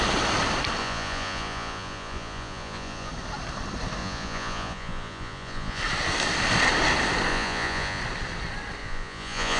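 Shallow ocean surf breaking and washing around a camera held at water level, with wind on the microphone. The wash swells louder twice: right at the start and again from about five and a half seconds in.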